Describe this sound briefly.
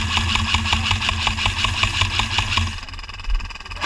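Electric airsoft light machine gun firing full-auto in two long bursts, a rapid even rattle of shots over the whine of the gearbox motor.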